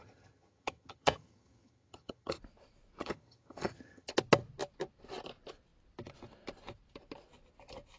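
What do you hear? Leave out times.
Plastic trim tool prying up a Mercedes W204 C-Class centre console trim panel: many irregular clicks and snaps of plastic, with occasional scraping, as its retaining clips are worked loose.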